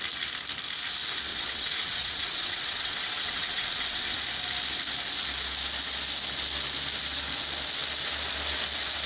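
Bird seed pouring from a plastic bag into a PET-bottle feeder: a steady, even hiss of small grains trickling in.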